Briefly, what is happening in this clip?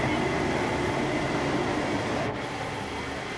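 Steady, loud rushing roar of a jet aircraft's machinery running on the ramp during boarding, with no clear rhythm.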